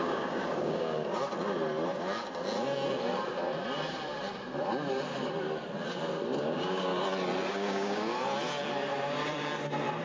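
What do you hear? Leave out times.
Several motoball motorcycles running together on the field, their engines revving up and down over one another in constantly shifting pitches.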